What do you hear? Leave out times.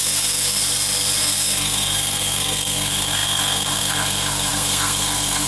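Implotex 850 W oil-free silent air compressor switched on, starting suddenly and running with a steady motor hum and a high hiss of air.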